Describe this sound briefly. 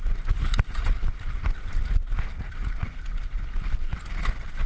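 Mountain bike riding down a bumpy dirt singletrack: constant wind buffeting on the camera microphone and tyre noise on dirt, with frequent clicks and rattles from the bike jolting over the bumps.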